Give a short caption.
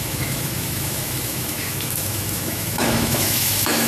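Onion and crumbled paneer sizzling in a kadai while a perforated steel slotted spoon stirs and scrapes them across the metal pan, with frequent short scraping clatters over a steady sizzle.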